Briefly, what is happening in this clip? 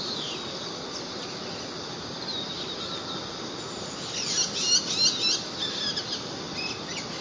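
Female bull-headed shrike giving its autumn high call (takanaki), sharp rapid notes in several bursts, the shrike's call for staking out a winter territory.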